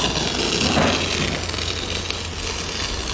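Cardboard laptop box and its packaging rustling and sliding as the box is opened, loudest in the first half.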